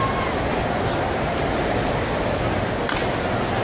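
Steady low murmur of a ballpark crowd, then a single sharp crack of a bat hitting a pitched baseball about three seconds in.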